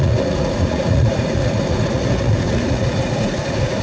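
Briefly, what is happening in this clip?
Steady faint hiss.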